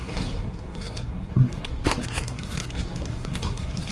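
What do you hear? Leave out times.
Paper fast-food packaging handled close by: a paper takeaway bag and wrappers rustling and crinkling, with scattered small clicks and taps. The rustling comes in several longer spells between quieter handling.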